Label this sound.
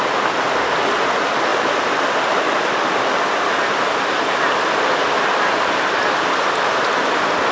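river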